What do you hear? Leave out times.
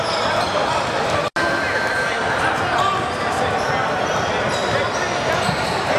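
Live indoor basketball gym sound: many spectators and players talking and shouting, echoing in a large hall, with a basketball bouncing on the hardwood court.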